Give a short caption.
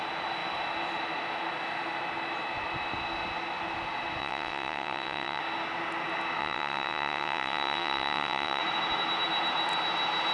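Boeing 767 freighter's turbofan engines running at taxi power.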